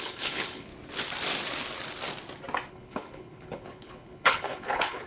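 Plastic wrapping crinkling and rustling as monitor stand parts are handled and lifted out of their styrofoam packing, with a few sharp knocks about four and a half seconds in.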